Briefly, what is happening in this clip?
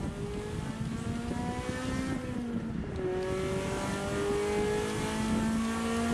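Air-cooled flat-four engine of a classic VW Beetle accelerating.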